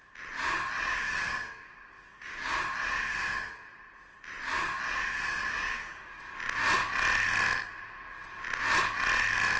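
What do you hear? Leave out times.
Experimental noise track.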